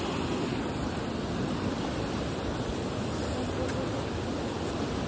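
Fast-flowing mountain river rushing past close by: a steady, unbroken wash of water noise.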